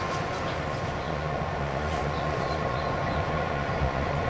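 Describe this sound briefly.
Freight train with diesel locomotives: a steady low rumble of engines and cars.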